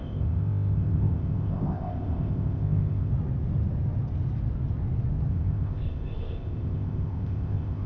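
Busy street noise: a steady low rumble with scattered voices from the crowd, and a brief vehicle horn toot about five and a half seconds in.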